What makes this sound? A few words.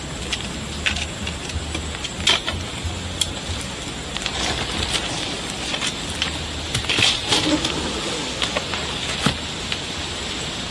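knocks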